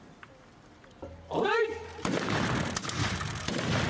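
A long shouted command, then three sharp reports from Japanese matchlock muskets (tanegashima) fired in a ragged sequence about two-thirds of a second apart, the first shot the loudest.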